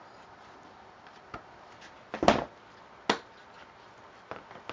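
A few short wooden knocks and clicks as a plywood cabinet panel and a bar clamp are handled and set against a plywood base on a workbench, the two loudest about two and a half and three and a third seconds in, with lighter clicks near the end.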